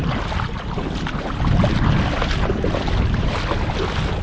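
Shallow water sloshing and lapping right at a camera held at the water's surface, with wind buffeting the microphone.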